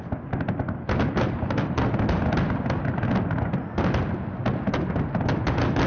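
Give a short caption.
Fireworks display.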